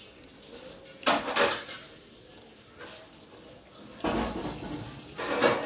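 A small steel strainer scraping and clattering against a plastic mug while wet ground leaf paste is pressed through its mesh with the fingers, in three short bursts.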